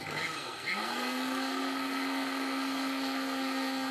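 Electric mixer grinder (mixie) with a steel jar dry-grinding roasted rice and horse gram with salt and asafoetida into a powder. The motor starts, dips and spins up again within the first second, then runs at a steady high speed.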